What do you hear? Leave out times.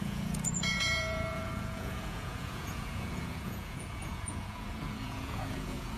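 Motorcycle riding through city traffic: a steady low engine and road rumble with surrounding vehicles.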